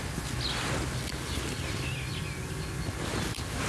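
Two short, sharp snips of hand pruning shears cutting willow shoots, a little over two seconds apart, with faint bird calls in the background.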